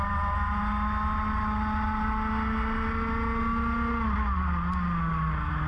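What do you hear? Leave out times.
Racing kart engine running at high revs, its pitch climbing slowly.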